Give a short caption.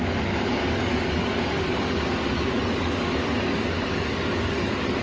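A steady low rumbling noise, continuous and without speech.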